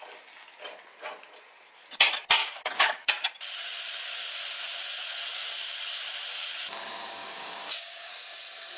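A quick run of sharp mechanical clicks, then a steady hiss of mist coolant spraying while a drill bores into an aluminium plate, and near the end a belt sander grinding an aluminium plate.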